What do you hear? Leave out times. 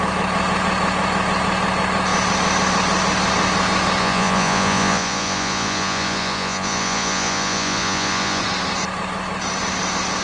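Steady engine idling sound of an RC dump truck, most likely the simulated diesel idle from the toy's sound unit.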